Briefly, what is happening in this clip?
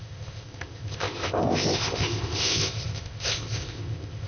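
Pages of a large paperback coloring book being turned by hand: a few soft paper swishes and rustles.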